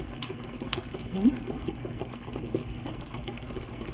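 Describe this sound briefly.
Brown stew sauce bubbling at a simmer in a pan of fried snapper, a steady fine crackle.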